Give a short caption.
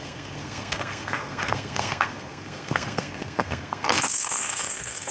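A kitten playing with plastic toy balls on a carpet.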